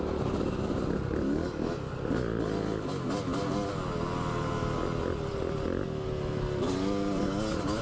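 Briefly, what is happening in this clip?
Yamaha dirt bike engine revving up and down as it is ridden along a rough dirt trail, the pitch rising and falling with the throttle over and over. Rattling knocks from the bike come through a few times.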